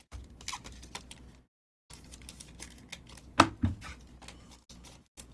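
2022 Panini Phoenix football trading cards being handled and flipped through: cards rustling and clicking against one another in short bursts, with one sharper click about three seconds in.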